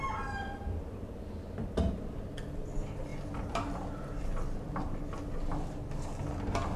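Steel ladle stirring thick rice-flour porridge in a steel pot, giving a few irregularly spaced light clinks and scrapes against the pot.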